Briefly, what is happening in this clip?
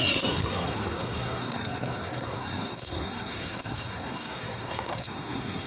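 Wet nylon fishing net being handled and picked through by hand on stone paving: soft rustling with scattered small clicks and ticks, over a steady low hum.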